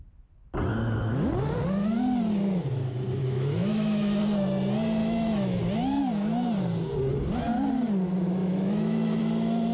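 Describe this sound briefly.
QQ190 racing quad's Cobra 2205 2500KV brushless motors spinning 5051 tri-blade propellers, heard from a camera on the quad: a buzzing whine that rises and falls in pitch with the throttle.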